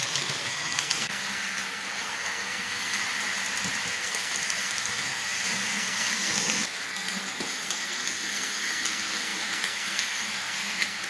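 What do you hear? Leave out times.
Steam train running.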